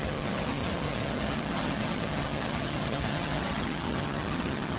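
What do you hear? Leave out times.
Steady rush of white-water rapids in the Kawarau River where the Roaring Meg comes in, with a gusty low rumble of wind on the microphone.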